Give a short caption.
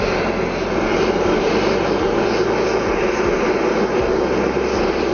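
Metal-melting furnace burner running at full fire with a loud, steady rushing roar while a crucible of copper and tin melts down for a bronze casting.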